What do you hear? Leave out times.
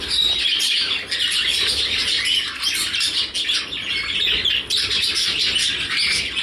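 A flock of budgerigars chattering and warbling, with many short overlapping chirps.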